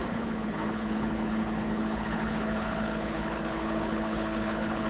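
A generator set's diesel engine running steadily just after start-up, its pitch settling at the very start and then holding even as it comes up to speed.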